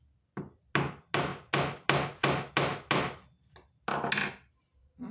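Small hammer tapping a thin wooden stick into the hole of an octagonal wooden base: about eight sharp wooden knocks, roughly three a second, followed by a few more irregular knocks near the end.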